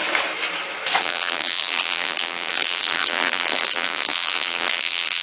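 Cardboard box and a small plastic bag of bolts handled and crinkled: a run of irregular rustles and crackles that gets denser and louder from about one and a half seconds in.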